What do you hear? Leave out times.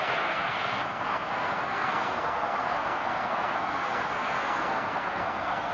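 Steady motorway traffic noise: the tyre roar and engines of lorries, vans and cars passing in a continuous stream.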